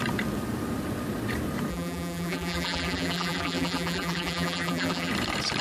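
Wire coil of a small battery-and-magnet motor spinning in its wire supports, its ends clicking in the cradle as a fast, steady rattle that starts a little before halfway through. Before that there are only a few faint clicks as the coil is set going.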